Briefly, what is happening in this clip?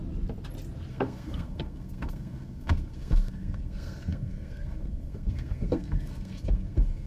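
Steady low hum of the fishing boat's engine, with several sharp knocks and thumps on the deck.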